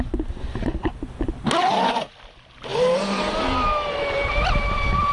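Splashes and knocks of an RC boat being handled in shallow water, then a brief loud rising burst. After a short gap, the Pro Boat Sonicwake V2's brushless Rocket 4074 2250kv motor runs at speed: a high whine that rises in pitch and then holds steady.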